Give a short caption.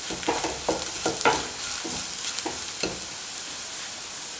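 Sliced shallots and dried red chillies sizzling in hot oil in a pan, sautéing toward golden brown.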